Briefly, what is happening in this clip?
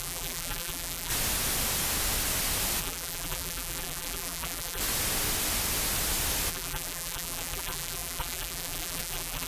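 Steady hiss of a microphone preamp's noise floor, fed through an XLR cable terminated with a dummy resistor instead of a microphone and turned up in gain. No hum or buzz breaks through from the power adapters around it.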